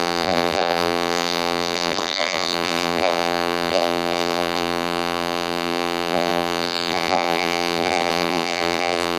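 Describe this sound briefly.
Hands handling a Zippo gift box and its cardboard inserts: scattered light taps, scrapes and rustles as the box parts and the metal lighters are moved about and set down.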